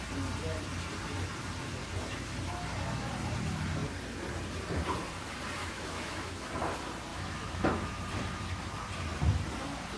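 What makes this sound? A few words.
rushing noise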